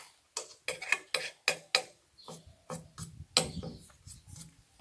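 Small hard objects clicking and knocking together as grooming kit is rummaged through by hand: a quick, irregular series of clatters.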